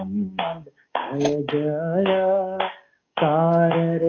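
A man singing a devotional chant, holding long notes that bend in pitch. The voice breaks off briefly about a second in and again about three seconds in.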